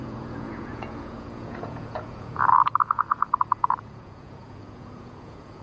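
Female zebra dove (perkutut) 'nutut ngerot' call, used as a lure for wild doves. About two and a half seconds in comes one loud note, then a quick run of about ten short pulses lasting around a second.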